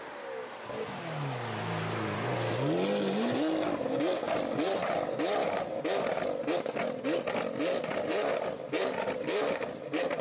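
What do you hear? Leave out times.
Lamborghini Aventador SV's V12 engine through a catless Fi Exhaust system. The engine note drops as the car slows.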